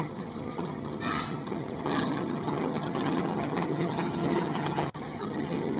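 George England 0-4-0 saddle-tank steam locomotive Prince (Ffestiniog Railway No 2) moving slowly past, hissing steam, with two louder steam bursts about one and two seconds in.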